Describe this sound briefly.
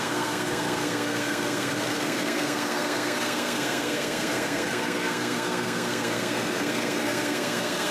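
A 1995 Hoover Power Drive Supreme upright vacuum running steadily, motor and fan humming with a whooshing airflow.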